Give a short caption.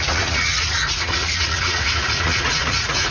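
Hose sprayer jetting water through a wet sheltie's thick coat, a steady rushing spray with a low hum under it. The water is being driven through the conditioned coat to flush out loose undercoat.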